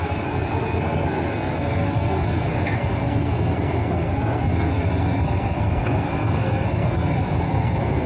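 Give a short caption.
Heavy diesel excavators and dump trucks running together in a steady low rumble.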